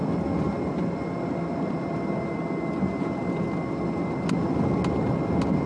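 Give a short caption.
A 1992 Renault 9 converted to electric drive, climbing a steep hill with no combustion engine running: steady road and tyre noise with a thin, steady high whine over it. A few sharp clicks break through.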